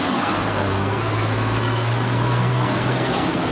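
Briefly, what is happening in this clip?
Steady background din of a busy shop.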